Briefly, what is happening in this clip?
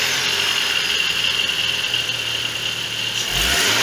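Car engine running steadily.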